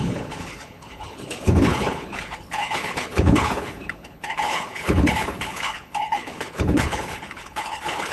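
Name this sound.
stamping press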